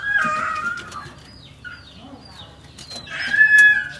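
Two short bird calls with a clucking, fowl-like quality, one about half a second in and a louder one near the end, over faint crisp clicks of a rabbit chewing.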